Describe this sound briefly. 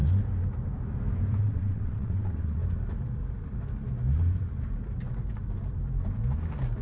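Holden VU ute's V6 engine, fitted with high-ratio roller rockers, heard from inside the cabin while driving. It runs steadily at cruise.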